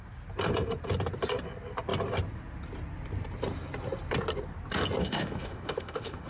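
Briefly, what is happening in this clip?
Small brass connector pieces and metal parts clinking and clattering as they are handled and sorted, in irregular clusters of sharp metallic clicks, some with a brief ring.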